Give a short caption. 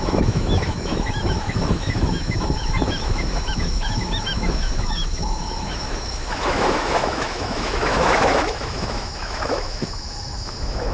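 Marsh wildlife ambience: a steady, high, pulsing chirr runs under scattered short animal calls.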